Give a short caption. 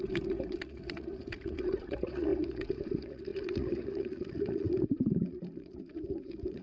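Water noise heard underwater: a steady, muffled low rush of water with many small clicks and crackles.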